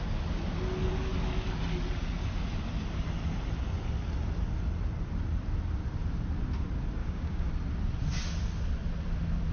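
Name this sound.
traffic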